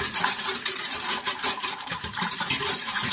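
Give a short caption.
Wire whisk stirring warm broth in a stainless steel pot, clicking and scraping against the metal in quick, uneven taps as the soaked gelatine is dissolved.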